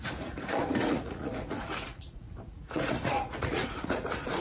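Rustling, scraping and crinkling of a taped cardboard package being worked open, with short sharp clicks among the rustles and a brief pause a little past the middle.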